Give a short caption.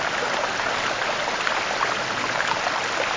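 Shallow rocky stream babbling over stones in a steady splashing rush.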